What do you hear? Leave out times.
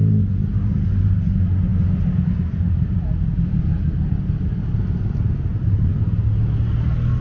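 Road traffic on a busy town street: car and motorbike engines running close by, swelling as vehicles pass.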